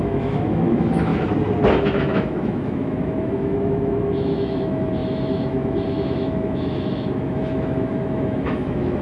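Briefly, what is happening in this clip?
MAN NG 273 T4 articulated bus with an LPG engine running, a steady drone with a whine that wavers slightly in pitch, and a few sharp knocks.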